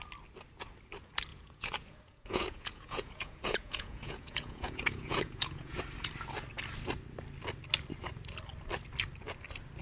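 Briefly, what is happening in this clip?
A person chewing food close to the microphone, a run of wet smacking and clicking mouth sounds with crunches of raw cucumber.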